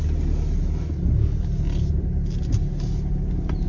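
Car running, heard from inside the cabin as a steady low rumble that gets a little louder about a second in, with a few faint clicks.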